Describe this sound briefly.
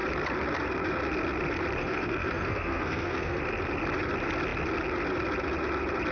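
Steady rush of wind and road noise picked up by an action camera on a road bike riding at about 34 to 42 km/h on smooth track asphalt.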